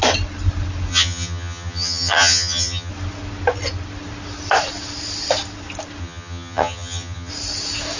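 Cleaver knocking on a wooden chopping block as it slices down through a block of tofu: a series of sharp, short knocks, the loudest right at the start and then roughly every two seconds.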